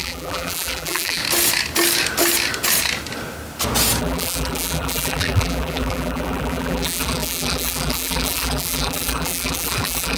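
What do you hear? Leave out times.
An aerosol spray-paint can hissing as black paint is sprayed onto PVC pipe: one longer spray.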